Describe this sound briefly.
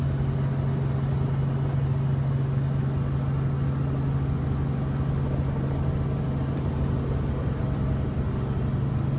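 Helicopter engine and rotor heard from inside the cabin.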